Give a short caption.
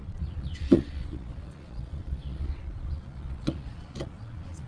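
Plastic clicks and snaps as a Mazda rear wiper blade is handled and worked off its wiper arm.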